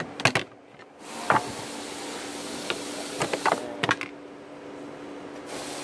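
Sharp clicks and knocks of hard plastic dashboard trim being handled and pried with a flathead screwdriver, in small clusters, over a steady low hum and hiss.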